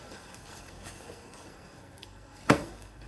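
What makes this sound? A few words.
rooster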